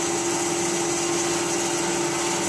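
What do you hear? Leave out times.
Carpathian SMSA 110 sawmill running steadily under power.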